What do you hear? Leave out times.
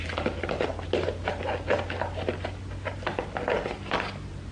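Irregular light clicks and taps, as of small objects being handled close to the microphone.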